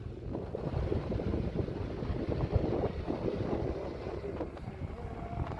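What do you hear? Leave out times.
Wind buffeting the microphone.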